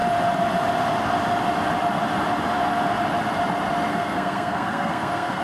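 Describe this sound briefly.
Case 1650M LGP crawler bulldozer running under load as it drives on its tracks, its engine and drive giving a steady whine that wavers slightly in pitch.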